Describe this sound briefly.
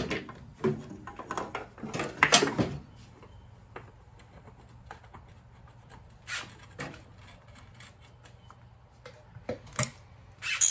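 Irregular clinks, knocks and clatters of hand tools and parts being handled.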